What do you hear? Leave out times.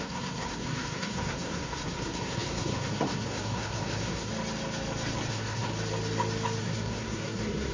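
A cloth rubbing back and forth over the ABS plastic casing of a GPO 746 telephone, smoothing its surface.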